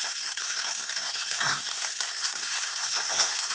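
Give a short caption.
Hot oil sizzling and crackling steadily in a wok where chopped shallots, garlic and ginger are frying.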